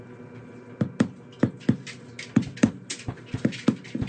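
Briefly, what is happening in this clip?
A dog lapping water from a bowl.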